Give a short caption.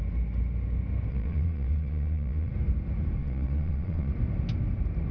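Steady low rumble of a car's engine and tyres on the road, heard from inside the cabin while driving, with a faint steady whine above it.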